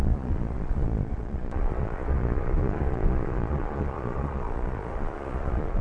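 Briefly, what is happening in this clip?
Airbus A380 on final approach: its four Rolls-Royce Trent 900 engines make a loud, heavy low rumble.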